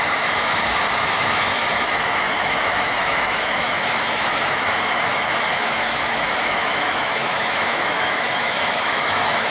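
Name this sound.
hair dryer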